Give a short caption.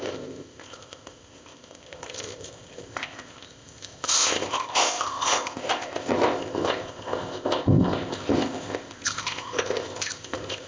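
Close-miked chewing and mouth sounds of a person eating dhido and spicy potato curry by hand, with many small wet clicks.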